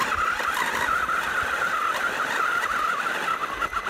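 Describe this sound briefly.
WLtoys 12428 RC crawler's brushed electric motor and gear drive whining under load as it tries to climb a steep dirt bank. The pitch wavers with throttle and wheel slip.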